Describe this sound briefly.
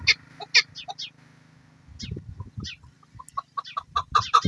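Chukar partridge calling.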